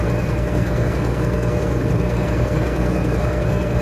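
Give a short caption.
Top-loading washing machine with a central agitator running mid-cycle: a steady mechanical hum with vibration that does not change.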